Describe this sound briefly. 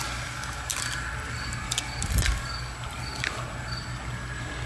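An American bulldog chewing a bully stick.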